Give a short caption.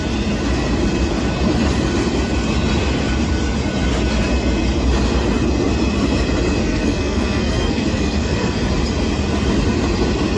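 Union Pacific freight train of boxcars rolling past a grade crossing.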